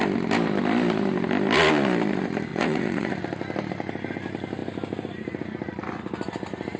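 Drag-racing motorcycle engine revving hard and unevenly at the start line, its pitch rising and falling several times with sharp pops, then about three seconds in the loud revving gives way to a quieter, steady rapid engine pulse as the bike pulls away.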